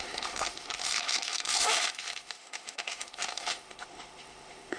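Foil wrapper of a trading-card pack being crinkled and torn open by hand, in bursts: busiest over the first two seconds, with another short burst a little after three seconds.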